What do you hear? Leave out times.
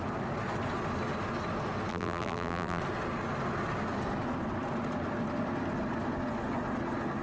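Helicopter running with a steady drone and a constant hum.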